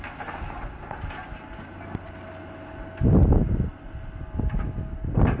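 Demolition excavator running while its grab tears into a house's roof, with a steady engine hum. Debris crashes loudly twice: once about three seconds in, lasting under a second, and again near the end.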